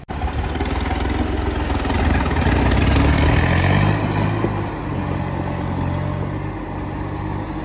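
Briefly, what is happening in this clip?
Diesel tractor engines pulling under heavy load in a tractor tug-of-war, revving up and easing off in swells.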